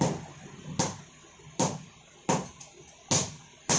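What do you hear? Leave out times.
Two strikers' sledgehammers hitting red-hot iron on an anvil in turn, hand-forging a knife blade held in tongs.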